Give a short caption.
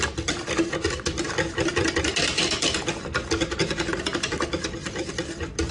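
Wire whisk beating a thin egg, flour and milk batter in a ceramic mixing bowl.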